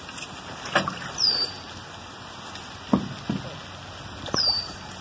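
Water splashing and sloshing against a metal boat hull as an alligator moves alongside, with a few sharp knocks. Two short, high chirps falling in pitch.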